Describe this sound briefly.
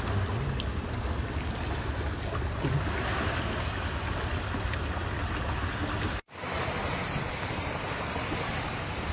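Steady rushing of wind and surf, with wind buffeting the microphone.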